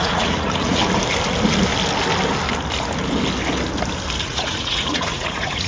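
Water from a garden hose spraying onto the cell modules of an opened, flood-damaged lithium-ion battery pack, splashing and running off in a steady stream as the pack is rinsed out.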